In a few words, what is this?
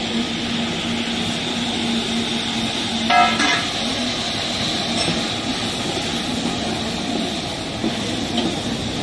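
frying onions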